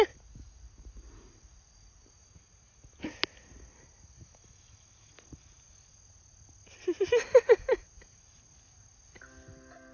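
Field insects chirring steadily at a high pitch over a pasture. A person's voice breaks in with quick runs of short pitched bursts, like laughter, right at the start and again about six and a half seconds in. A single faint knock comes about three seconds in.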